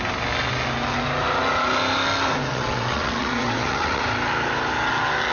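Drag-racing car launching off the line and accelerating hard down the strip at full throttle: a loud, continuous engine sound whose pitch shifts briefly about two and a half seconds in.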